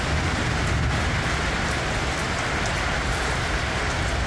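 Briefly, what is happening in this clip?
Rain falling steadily during a storm, an even hiss of drops on surfaces.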